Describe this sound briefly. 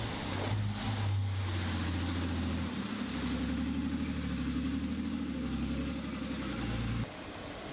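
Off-road SUV driving through a river ford: engine running with water rushing and splashing.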